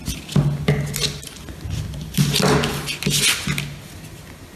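Double-sided tape and card stock being handled: a scatter of soft clicks, rustles and taps as the tape is pulled from its roll and pressed onto the card.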